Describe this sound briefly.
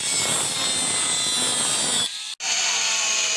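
Electric angle grinder working a steel knife blade, first with a grinding disc in short bursts broken by sudden cuts.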